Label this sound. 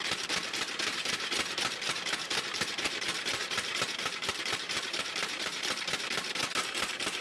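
power hammer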